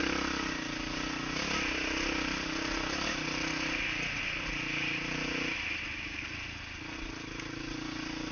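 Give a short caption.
Dirt bike engine running along a trail.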